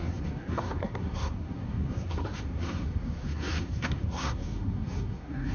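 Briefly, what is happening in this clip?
A Rottweiler chewing and gnawing on an old washing-machine hose part: irregular soft clicks and scrapes of teeth on the rubbery plastic, over a faint low background rumble.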